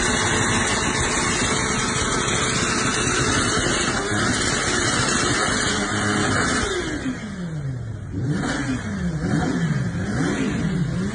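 Sport motorcycle engine revved hard, its exhaust spitting flames. It is held near the top of the revs at first, then drops away about 6.8 seconds in and is blipped up and down four times in quick succession.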